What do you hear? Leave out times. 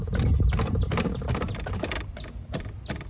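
Wooden pestle pounding red chilies and garlic in a deep wooden mortar.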